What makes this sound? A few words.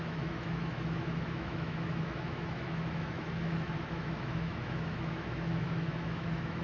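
lab machinery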